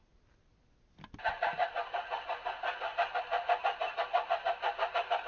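Toy train making a fast, even chugging sound of about six or seven beats a second, which starts about a second in.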